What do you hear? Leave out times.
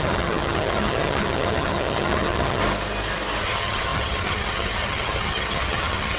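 Band sawmill running and cutting through timber: steady loud machine noise of the blade and motor, its level shifting a few times as the cut changes.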